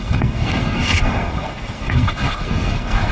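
Raft paddles dipping and splashing in river water as the crew paddles forward, with a few sharp knocks, the loudest about half a second in.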